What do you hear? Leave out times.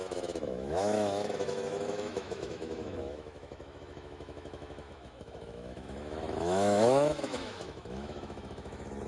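Husqvarna 300 two-stroke enduro motorcycle engine revving in bursts on a rough, overgrown trail, its pitch rising and falling with each stab of the throttle.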